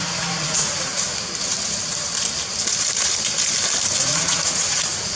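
A dove cooing twice, each a low call that rises and then holds, one near the start and one about three and a half seconds in. In between, a run of sharp crackles and rustles in dry leaf litter as young monkeys scuffle, loudest around the middle.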